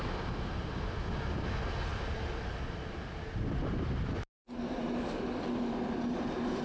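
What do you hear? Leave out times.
Freight train passing close by, a steady rumble of wagons on the track.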